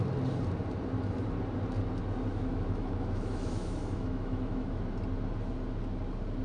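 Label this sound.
ship horn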